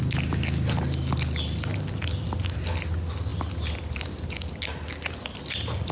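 Small dog licking and chewing a peeled banana: faint, irregular wet smacking and clicking mouth sounds, over a faint steady low hum.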